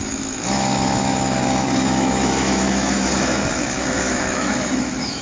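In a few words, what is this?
go-kart engine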